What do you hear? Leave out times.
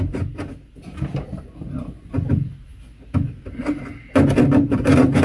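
Drywall jab saw cutting through sheetrock by hand: rough rasping back-and-forth strokes.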